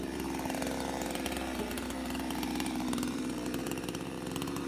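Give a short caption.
Two-stroke chainsaw cutting into a big tree trunk at full throttle, its pitch wavering under load.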